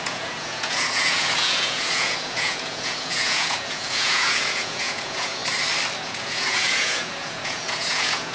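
A man breathing hard and rhythmically through repetitions of a suspended TRX core exercise: rasping breaths about once a second.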